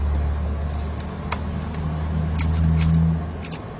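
Small hand screwdriver turning out a laptop LCD panel's mounting screw, giving a few light metal clicks and scrapes. Under it runs a low steady hum that stops near the end.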